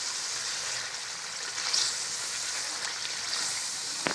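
Chicken in masala and oil sizzling steadily as it is fried on high heat in a karahi and stirred with a spatula; the oil has separated, the masala is frying down. A single sharp knock, likely the spatula against the pan, near the end.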